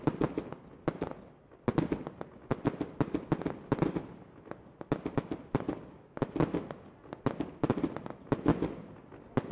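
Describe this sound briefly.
Professional fireworks going off in rapid series of sharp launch shots and bursts.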